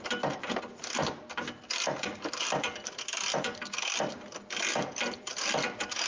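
Socket wrench ratchet clicking in repeated strokes as it is swung back and forth, turning a 13 mm nut off an exhaust stud on a golf cart engine.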